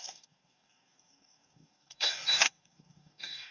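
DeWalt cordless drill with a hole saw run in short bursts against the house wall, a faint high motor whine coming and going between them.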